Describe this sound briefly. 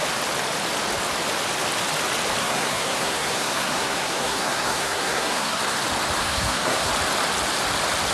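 Waterfall pouring into a rock pool, a steady, even rush of falling water.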